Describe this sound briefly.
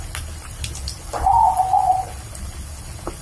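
Zebra dove (perkutut) cooing.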